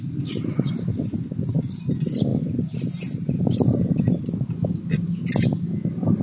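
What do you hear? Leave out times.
Steel rebar and tie wire being handled for a tie-beam cage: light metallic clinks and scrapes over a steady low rumble.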